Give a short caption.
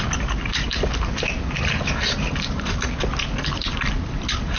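Close-up eating sounds: a person biting, sucking and chewing whole shrimp, a dense, irregular run of wet clicks and crunches.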